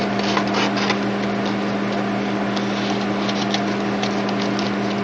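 Scattered faint clicks and light taps of small objects being handled, irregular and spaced out, over a steady low hum.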